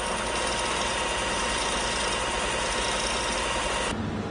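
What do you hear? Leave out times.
Bench belt/disc sander grinding the cut end of a metal aircraft axle: a steady, gritty grinding with a constant whine.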